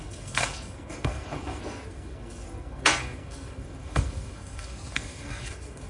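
A few short taps and rustles of a small cardboard box being handled and knocked against the bed, the loudest about two and a half seconds in.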